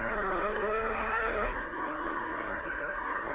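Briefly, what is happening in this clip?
Sport bike engine at road speed, heard from a camera mounted on the bike, its pitch rising and falling with the throttle through the bends.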